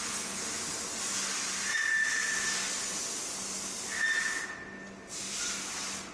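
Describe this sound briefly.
Plastic injection molding machine working with the mold clamped shut.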